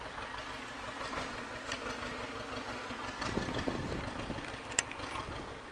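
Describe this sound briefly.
Light metal clicks and knocks as the MTZ-80's gear-shift linkage rod and ball-joint end are handled, over a steady low rumble.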